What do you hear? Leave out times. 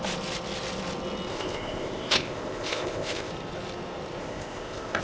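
Cleaning yellowtail snapper by hand: a knife scraping and tapping on a wooden cutting board, with scattered sharp clicks and short scratchy scrapes, over a steady hum.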